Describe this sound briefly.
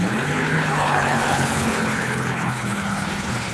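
Jet sprint boat engine idling.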